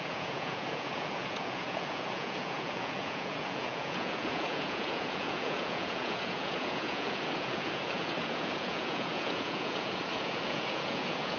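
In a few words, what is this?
stream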